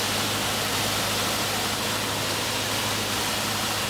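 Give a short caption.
Cessna 152's four-cylinder Lycoming engine and propeller running steadily on approach to land, heard from inside the cabin with steady airflow noise.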